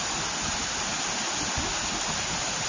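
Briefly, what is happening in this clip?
Shallow mountain creek rushing over rocks in small cascades: a steady, even rush of water.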